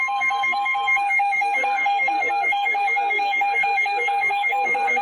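Midland weather alert radio sounding its loud alarm for a severe thunderstorm warning: rapid beeping at about four or five beeps a second. A steady higher tone runs under it and stops about a second in.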